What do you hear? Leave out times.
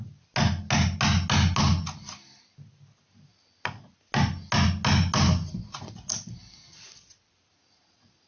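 Wood chisel struck with a hammer in quick runs of taps, chopping a notch out of the foot of a wooden cupboard frame upright.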